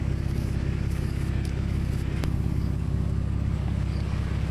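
An engine idling: a steady low rumble with a fast, even pulse.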